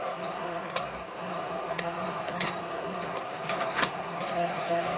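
Three sharp clicks, about a second and a half apart, from a plastic laptop case being handled and pressed by hand, over a steady background hum.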